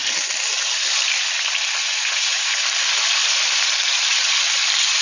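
Raw chicken pieces sizzling as they fry in hot oil in a heavy-bottomed stainless steel skillet on high heat, a steady hiss that grows a little louder a moment in as another piece goes into the pan.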